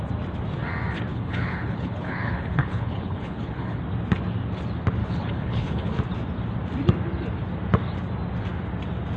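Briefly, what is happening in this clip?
A basketball bouncing repeatedly on a hard outdoor court as players dribble and pass, in sharp irregular thuds, with players' voices calling out now and then.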